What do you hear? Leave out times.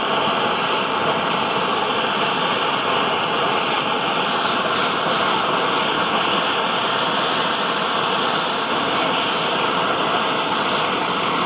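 Handheld blowtorch running, its flame hissing steadily as it is played on a metal padlock to melt through it.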